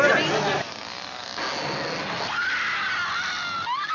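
Horror-film soundtrack: a steady noisy rumble under a woman's long, high scream that falls slightly in pitch, as she escapes in the back of a pickup truck.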